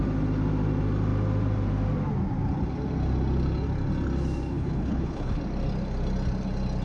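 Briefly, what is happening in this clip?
MacLean bolter's diesel engine running as the machine trams underground.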